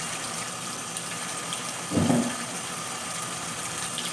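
Kitchen tap running steadily, its water splashing over small green citrus fruit being rubbed and rinsed by hand. A brief louder low bump about two seconds in.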